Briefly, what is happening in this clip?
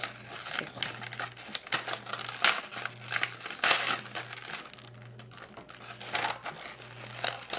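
Clear plastic blister packaging crinkling and clicking as it is handled and pried open by hand, in many irregular crackles.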